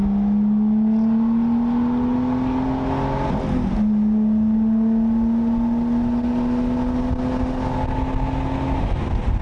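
Nissan Laurel's turbocharged RB20DET inline-six accelerating hard under load, heard from inside the cabin. The engine note climbs steadily, drops at an upshift about three and a half seconds in, then climbs again to another shift near the end. It pulls cleanly on its new ignition coils, with no misfire.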